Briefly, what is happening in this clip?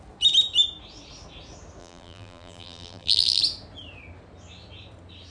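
A kapas tembak (olive-winged bulbul) calling.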